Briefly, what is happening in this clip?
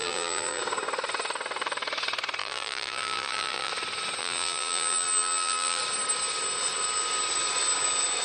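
Helicopter running steadily: a continuous rushing noise with a thin, steady high whine over it.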